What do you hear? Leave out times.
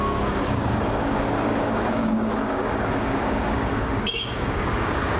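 Steady road traffic noise.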